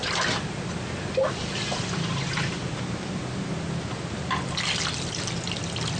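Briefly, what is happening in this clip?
Rice being washed by hand in an aluminium cooking pot: water swishing and splashing in irregular spells.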